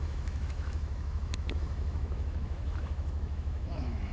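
Wind buffeting the microphone, a steady low rumble, with two sharp clicks close together about one and a half seconds in.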